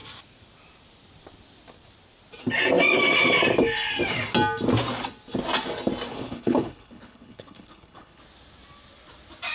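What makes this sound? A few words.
rooster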